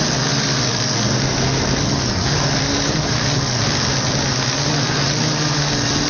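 Syma X8C quadcopter's four brushed electric motors and propellers running steadily, heard up close from the drone's own camera. The whine steps slightly up and down in pitch as the throttle changes.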